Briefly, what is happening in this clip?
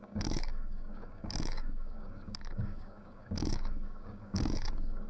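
Outrigger canoe (va'a) paddled at sprint pace.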